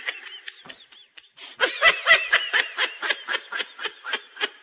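High-pitched, rapid laughter in quick repeated pulses: a short burst at the start, then a longer, fast run from about one and a half seconds in.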